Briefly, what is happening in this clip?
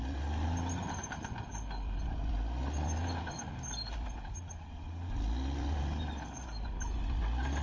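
Caterpillar D6R XL crawler bulldozer's diesel engine running under load.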